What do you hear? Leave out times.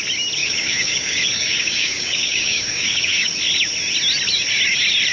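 Outdoor bush ambience of insects and birds: a steady high-pitched buzz over a dense, continuous chatter of rapid chirps.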